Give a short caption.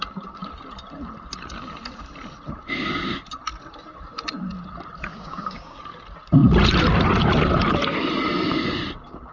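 Scuba diver breathing through a regulator underwater.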